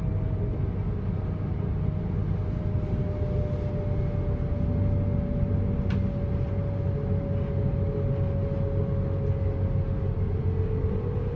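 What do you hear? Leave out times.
Inside a DB Class 425 electric multiple unit on the move: a steady low rumble of wheels on the rails, with an electric traction-motor whine that falls slowly in pitch as the train slows.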